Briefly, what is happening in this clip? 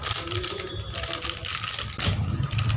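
Crinkling and crackling of a plastic spice-masala sachet being handled and shaken out over a steel bowl, in two spells.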